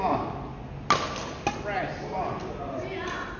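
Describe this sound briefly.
Badminton drill on a hard hall floor.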